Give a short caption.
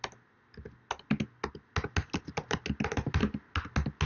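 Typing on a computer keyboard.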